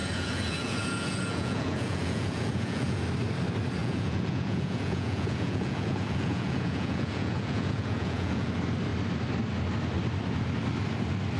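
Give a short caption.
Double-stack intermodal well cars rolling past at speed.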